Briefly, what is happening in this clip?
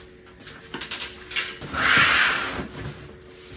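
Household items being handled and moved by hand: faint light knocks and clicks.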